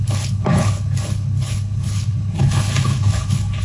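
Wooden spatula stirring thick fish-and-tapioca paste in a ceramic dish: soft, sticky scraping strokes, with one sharper knock against the dish a little under a second in, over a faint low hum.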